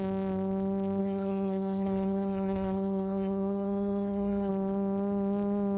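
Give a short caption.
DJI Flamewheel F330 quadcopter's brushless motors and propellers humming steadily in flight, one pitched drone with many overtones.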